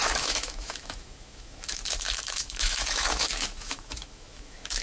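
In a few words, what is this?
card pack wrapper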